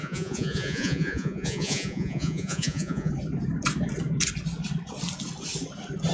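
Steady low hum with light clicks scattered through it.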